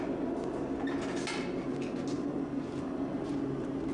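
A few sharp metallic clinks of steel tongs and a hot steel bar being handled, the loudest about one and a half seconds in, over a steady low workshop drone.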